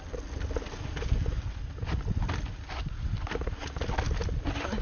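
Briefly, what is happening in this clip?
Mountain bike running fast down a dirt singletrack: a steady low rumble from the tyres and the air rushing past, broken by many sharp rattles and knocks as the bike goes over bumps.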